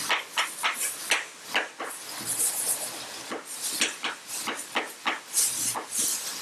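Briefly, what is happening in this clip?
Chalk writing on a blackboard: a quick, irregular run of taps and short scratching strokes.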